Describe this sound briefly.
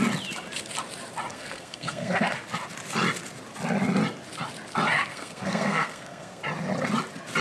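Two Dobermans at play, a puppy and an adult dog, giving short barks and growls in irregular bursts.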